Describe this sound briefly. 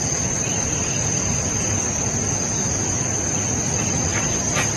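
Insects singing: a steady, unbroken high-pitched drone over a low outdoor background hum.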